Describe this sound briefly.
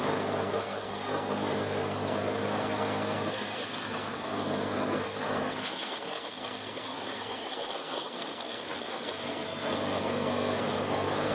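Small single-cylinder Harbor Freight Predator engine running a homemade track sled under load, with a metal-on-metal creaking vibration from the lawnmower hood rubbing on its metal mounting pin.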